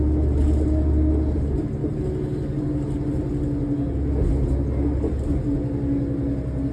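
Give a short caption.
Engine and drivetrain of a 2005 New Flyer D40LF diesel transit bus heard from inside the passenger cabin, a loud low drone.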